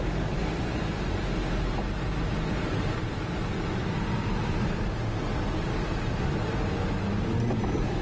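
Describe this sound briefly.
Audi TT engine and tyre noise heard from inside the cabin while driving slowly.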